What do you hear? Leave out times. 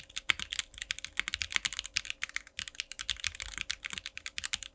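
Steady fast typing on an ai03 Vega mechanical keyboard fitted with stock Gateron Cream Soda switches, a polycarbonate plate, no foam, and GMK keycaps.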